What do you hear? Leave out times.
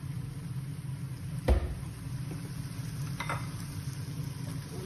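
Chicken pieces and sliced red onion sizzling in oil in a nonstick frying pan, with a wooden spatula stirring and scraping against the pan in scattered short clicks over a steady low hum.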